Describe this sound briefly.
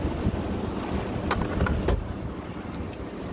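Steady low rumble of a vehicle rolling slowly, with wind noise on the microphone.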